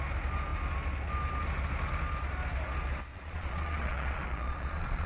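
A truck's reversing alarm sounds a repeating beep a little more than once a second, over the steady low rumble of the diesel engine as the tractor-trailer backs up.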